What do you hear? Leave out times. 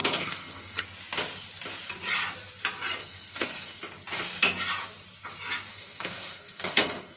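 Paneer paratha frying in oil on a tawa, sizzling, with a metal spatula pressing and scraping it against the pan in irregular strokes.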